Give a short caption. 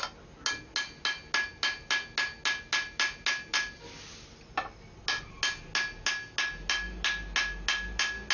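Ball-peen hammer tapping a sword handle's pin rivets against an anvil, peening them flat.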